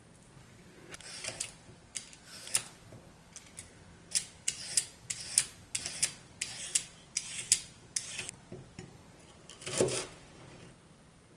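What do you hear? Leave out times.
Kitchen knife slicing purple asparagus and a yellow bell pepper on a wooden cutting board: crisp cuts and knocks of the blade on the board in irregular runs, with short pauses between them.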